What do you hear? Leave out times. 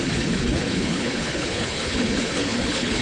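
Norfolk Southern manifest freight train rolling past: a steady, loud rumble of freight cars with wheels clacking over the rail joints.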